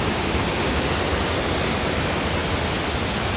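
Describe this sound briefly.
The Keilkeller waterfall rushing: a steady, even wash of falling water.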